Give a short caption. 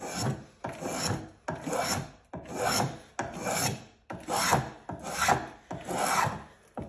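Spokeshave cutting a chamfer on the edge of a wooden seat.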